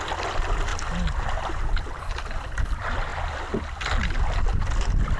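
Wind rumbling on the microphone and sea water washing against a small outrigger fishing boat, with a few scattered knocks.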